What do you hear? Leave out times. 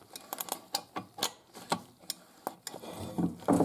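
Freshly greased kick starter mechanism in a 50 cc scooter's aluminium variomatic cover being fitted and worked by hand: irregular metallic clicks and knocks from the kick starter gear, spring and lever.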